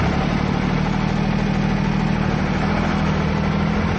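Kubota M1-55 tractor's three-cylinder diesel engine running steadily as the tractor pulls away in gear, heard from the driver's seat; it gets louder right at the start and then holds steady.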